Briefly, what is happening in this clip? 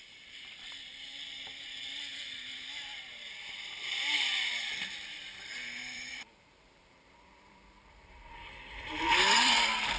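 Quad bike (ATV) engine revving up and down as it rides a dirt track, faint with distance.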